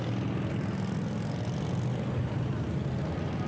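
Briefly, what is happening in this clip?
A stream of motorcycles riding past one after another at low speed, their engines running.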